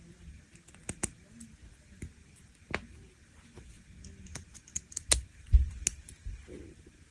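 Small plastic Lego Technic pins and connectors clicking and snapping as they are pressed together by hand: scattered short clicks, with a louder cluster and a dull knock a little before six seconds in.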